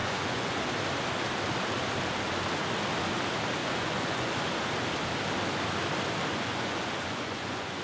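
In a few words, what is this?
waterfall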